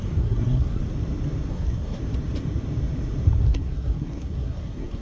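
Steady low road and engine rumble of a moving Mercedes-Benz car, heard from inside the cabin, with a brief louder thump about three seconds in.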